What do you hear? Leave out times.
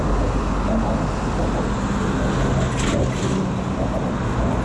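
Steady traffic noise from cars and trucks passing on a busy multi-lane road.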